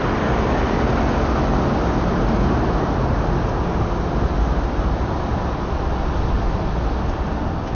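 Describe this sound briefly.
City street traffic noise heard while cycling: a steady wash of passing vehicles and road noise.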